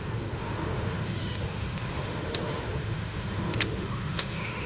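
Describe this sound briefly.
Steady outdoor background noise, mostly a low rumble.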